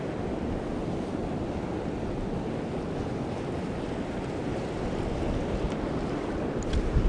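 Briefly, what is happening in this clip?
Ocean surf breaking and washing, a steady rush of water.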